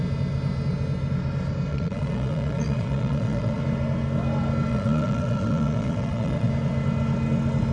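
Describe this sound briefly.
Ship's machinery running with a steady low hum and several steady tones.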